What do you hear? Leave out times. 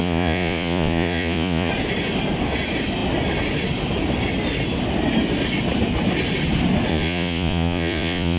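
Freight train hopper cars rolling steadily past at close range, steel wheels running over the rails.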